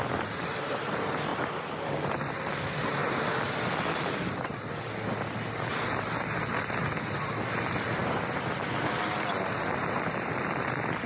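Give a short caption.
A vehicle driving along the road, heard from inside: a steady engine hum under road noise, with wind buffeting the microphone.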